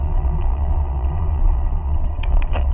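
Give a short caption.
Steady low rumble of wind and road noise on a bicycle-mounted GoPro as the bike rolls along.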